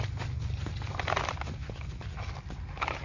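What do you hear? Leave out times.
Outdoor ambience with a steady low rumble, and scattered rustling and light knocks from a plastic toy dump truck and shovel being handled and pushed over grass and gravel.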